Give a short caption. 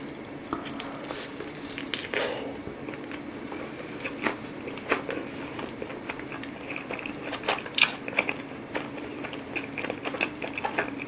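Close-miked biting and chewing of pizza crust dipped in garlic dipping sauce: wet mouth sounds and many small crunchy clicks.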